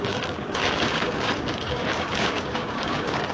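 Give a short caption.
Thin plastic courier mailer bag crinkling and rustling in irregular crackles as it is pulled and opened by hand.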